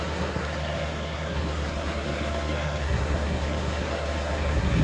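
Sidewalk tractor's engine running steadily under load while its front-mounted snowblower churns through the snow and throws it aside; the engine grows louder near the end as the machine comes closer.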